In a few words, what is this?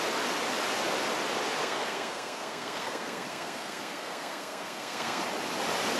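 sea waves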